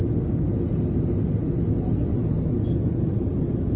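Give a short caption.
Steady, low in-cabin noise of an Airbus A340 airliner in flight, the engines and the rush of air blending into one even sound with no change in pitch.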